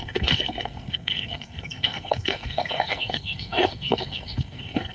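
Rustling and crackling of a woven plastic sack being twisted shut and tied off by hand, with a sharp click about half a second in and scattered smaller clicks after it.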